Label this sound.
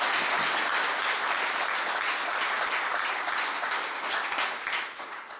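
applause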